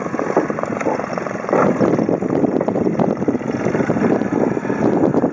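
Honda 9.9 hp four-stroke outboard motor running on a small aluminium fishing boat, a steady rough drone.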